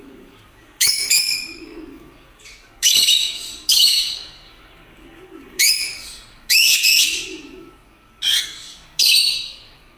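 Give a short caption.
Lutino peach-faced lovebirds giving about a dozen sharp, high-pitched calls, each short and starting suddenly.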